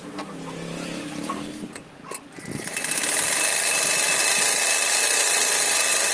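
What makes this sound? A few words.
sewing machine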